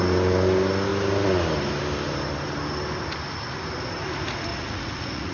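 Amtrak passenger locomotive's air horn sounding a multi-note chord. Just before one and a half seconds in its pitch drops and it fades out, leaving the steady rumble of the passing train.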